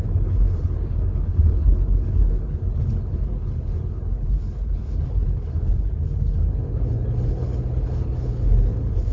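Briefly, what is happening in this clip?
A car driving along: a steady low rumble of road and engine noise.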